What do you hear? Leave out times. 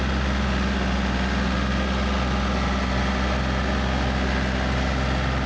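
Yanmar EF393T four-wheel tractor's diesel engine running steadily under load as it drives a rotary tiller through wet paddy mud.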